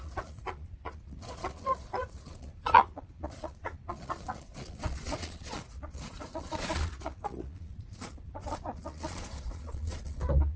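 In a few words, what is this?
chicken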